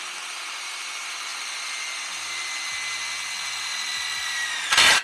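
Cordless drill running steadily as it bores into steel, its whine sagging slightly in pitch under load toward the end, then a brief very loud grinding burst just before it stops.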